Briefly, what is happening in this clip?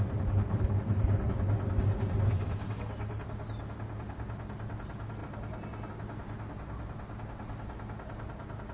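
Whirlpool front-loading washing machine working through a wash phase, with suds sloshing in the drum and a steady motor hum.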